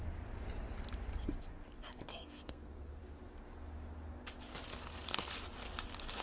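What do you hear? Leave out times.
Close-up eating sounds: a crisp nori seaweed wrapper crackling and tearing as a hot dog taco is bitten and chewed, with wet mouth sounds.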